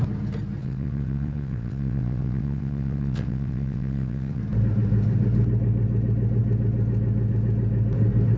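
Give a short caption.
Ford F-150 pickup's engine idling steadily.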